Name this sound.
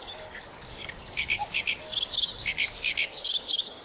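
songbird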